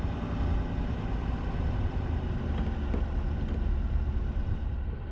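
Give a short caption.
Plow truck's engine running steadily as it drives the snowy road, heard close from the hood. It makes a low, even hum that rises and falls slightly in pitch.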